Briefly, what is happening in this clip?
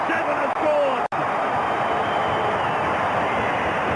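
Rugby league stadium crowd on an old television broadcast.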